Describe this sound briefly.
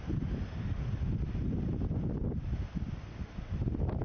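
Wind buffeting the microphone.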